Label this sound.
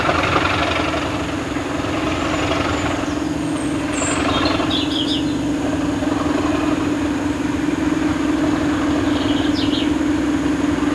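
diesel locomotive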